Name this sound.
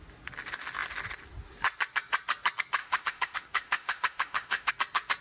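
candy rattling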